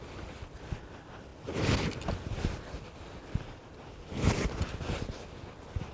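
Fence wire and a plastic-insulated ratchet strainer being handled, with rustling and scraping in a few short bursts and scattered light clicks.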